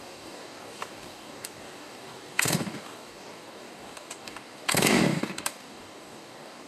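Farmer Jones MS660-clone chainsaw pulled over twice on its starter cord, about two seconds apart, each pull a short burst of the engine turning over. The second is longer and falls in pitch, and the saw does not keep running.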